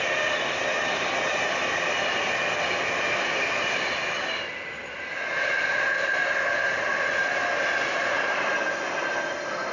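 Class 390 Pendolino electric express trains passing at speed: a steady rush of wheels on rail with steady high tones. The sound dips and changes about four and a half seconds in, as a second train passes.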